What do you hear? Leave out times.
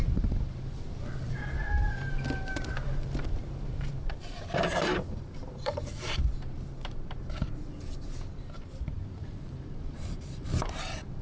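Knife slicing small lemons into rounds on a wooden cutting board.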